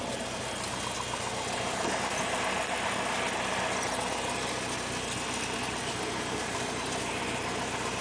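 Cessna 172 single-engine piston aircraft's engine and propeller running in a steady, even drone.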